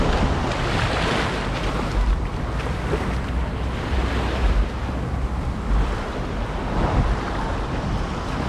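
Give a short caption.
Sea waves washing onto a beach.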